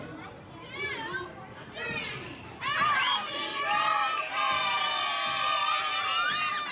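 A group of children shouting and cheering together, starting suddenly about two and a half seconds in and carrying on for about four seconds. Before it, voices talking.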